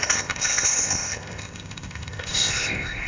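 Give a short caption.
Fishing reel working against a hooked fish: a fast ratcheting click from the reel.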